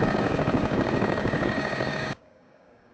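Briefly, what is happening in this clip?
Air Tractor 802 turboprop engine and propeller passing close and low.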